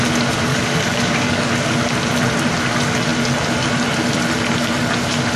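Kimchi stew simmering in a stainless-steel pot on a gas stove: steady bubbling with many small pops, over a faint low hum.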